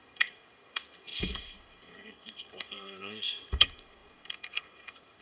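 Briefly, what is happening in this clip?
Small clicks and handling noises as a brass fitting, gauge line and tape are worked by hand on a boost gauge.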